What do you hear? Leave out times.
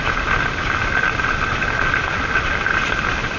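Fat bike's wide knobby tyres rolling along a gravel path: a steady hum with scattered small clicks of grit under the tyres.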